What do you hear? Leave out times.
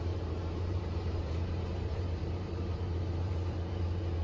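Steady low drone of a truck's engine heard inside the cab while cruising on the highway.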